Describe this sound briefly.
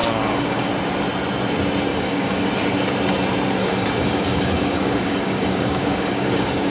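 Commercial gas stove burners running steadily at high flame, with a low hum under them.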